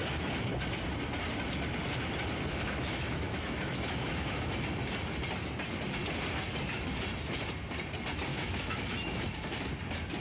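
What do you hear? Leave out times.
A long train of empty freight wagons rolling past at speed.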